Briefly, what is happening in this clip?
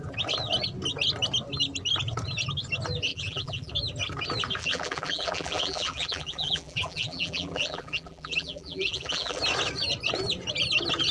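A brood of young chicken chicks peeping continuously, many rapid high chirps overlapping, with light scratching and pecking in gravel.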